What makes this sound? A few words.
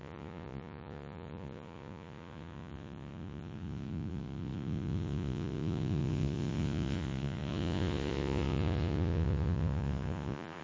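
steam whistle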